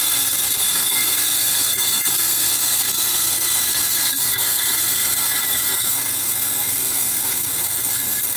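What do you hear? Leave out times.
Ammco 4100 brake lathe cutting a cast-iron brake rotor, its twin cutting bits shaving both faces: a steady high hiss with ringing tones over the lathe's hum.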